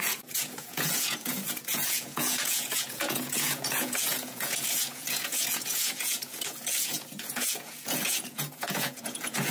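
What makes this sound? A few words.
scraping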